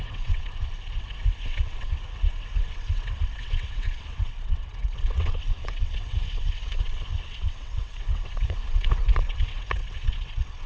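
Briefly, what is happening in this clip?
Mountain bike being ridden along a trail: a steady low rumble with scattered clicks and knocks from the bike throughout.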